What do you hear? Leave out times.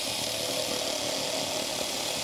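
Everlast RedSabre 301 pulse laser cleaner firing on a cylinder head, a steady high hiss as it strips carbon off the metal, with a fume extractor running alongside.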